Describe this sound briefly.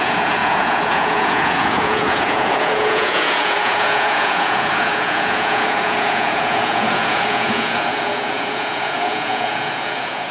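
Diesel buses running past: first a Volvo single-deck bus pulling away and driving off, its engine and tyres with a steady whine.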